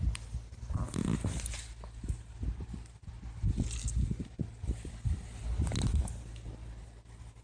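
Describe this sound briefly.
Handling noise from a handheld camera close to the microphone.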